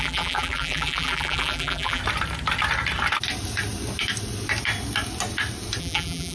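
Hot oil deep-frying battered chicken pieces: a steady sizzle with frequent irregular crackles and pops, the bubbling settling down as the chicken is done. The sound cuts off abruptly just before the end.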